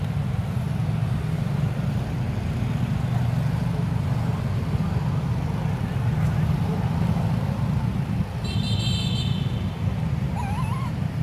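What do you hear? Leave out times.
Steady low outdoor rumble.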